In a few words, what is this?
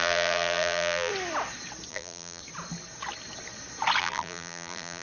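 water splashing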